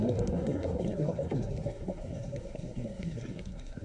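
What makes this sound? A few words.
underwater ambience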